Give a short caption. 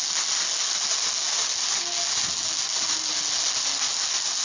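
Ground fountain firework spraying sparks.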